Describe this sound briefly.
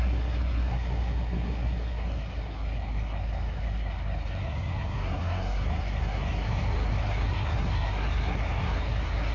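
John Deere 4620 tractor's six-cylinder turbocharged diesel running through its upright exhaust stack, pulling under load as the tractor drives off and puffing smoke.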